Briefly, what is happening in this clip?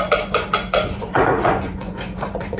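A fork beating eggs in a ceramic bowl.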